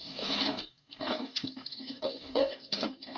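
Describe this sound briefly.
Shallow water splashing and sloshing in irregular bursts as feet and hands move through it.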